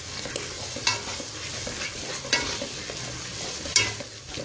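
A spatula stirring and scraping thick semolina halwa in a metal pot, with a scrape about every second and a half over a soft sizzle of the oil as it cooks on low heat. The halwa is thickening and being cooked until the ghee separates.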